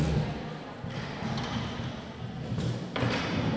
Dehrn, public hall, after funeral feast - after funeral feast, men moving chairs & tables
wed 06.08.2008, 17:00
after funeral feast in public hall, men moving chairs and tables back to the store